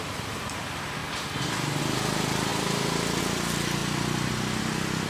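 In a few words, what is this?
ambient noise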